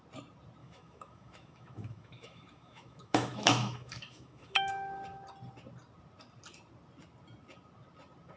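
Tableware knocking at a dining table during a meal: a short loud clatter about three seconds in, then a sharp clink that rings for about a second, over faint, irregular ticking clicks.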